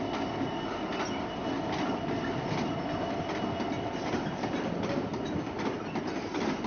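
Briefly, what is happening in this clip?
An EWS Class 66 diesel freight locomotive passing with a train of open box wagons.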